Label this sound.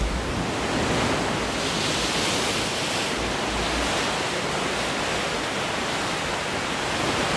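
ocean waves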